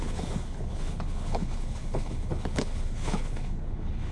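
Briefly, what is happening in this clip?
A person climbing out of a car: scattered light knocks and handling noise.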